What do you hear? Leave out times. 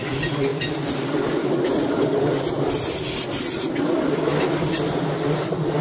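A Tobu 6050-series electric train running toward the listener on the Tobu Nikko Line.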